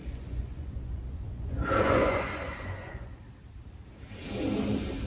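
A man's deep breathing as he holds a seated forward-fold stretch: two audible breaths, the louder about one and a half seconds in and the other about four seconds in.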